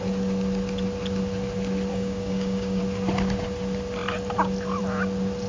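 Steady electrical hum made of two constant tones, one low and one a little higher, with a few faint, short animal chirps in the middle.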